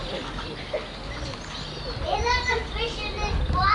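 Children's voices talking and calling out indistinctly, clearer and louder from a little past halfway.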